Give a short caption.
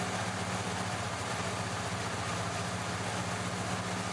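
The 500 cubic-inch Cadillac V8 of a 1972 Eldorado idling steadily.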